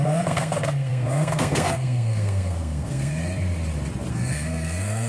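Off-road vehicle engine revving, its pitch rising and falling again and again as 4x4s and buggies drive past close by.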